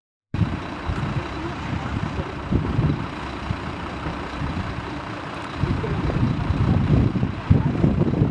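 Puma helicopter's turbines and rotor running as it hovers low, a steady rushing noise with an uneven low rumble. It starts abruptly about half a second in and grows louder and choppier in the second half.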